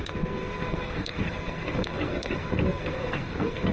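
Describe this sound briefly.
Computer mouse buttons clicking, about eight sharp clicks at uneven intervals, over a faint steady electrical hum.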